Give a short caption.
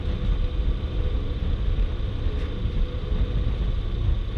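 Riding at a steady speed on a 2008 Yamaha Roadliner, its large air-cooled V-twin engine running, mixed with wind noise and the hum of the tyres on a steel grid bridge deck. The sound is a loud, even rumble throughout.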